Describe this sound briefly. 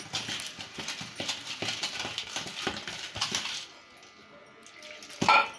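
A hand mixing and kneading a thick flour batter in a bowl: wet squelching and scraping, with the bangles on the wrist clicking against each other and the bowl.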